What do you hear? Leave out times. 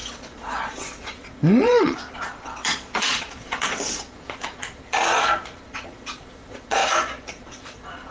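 Chopsticks clicking against small dishes and the grill plate.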